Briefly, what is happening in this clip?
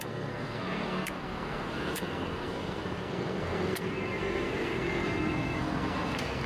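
Apartment entry intercom panel: several sharp button clicks as it is dialled.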